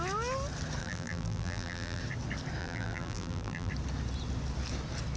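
Mallard ducks calling with short, repeated quacks, and a brief rising call right at the start.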